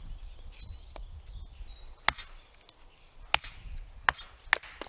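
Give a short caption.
About a dozen sharp knocks at irregular intervals, with small birds chirping high in the background.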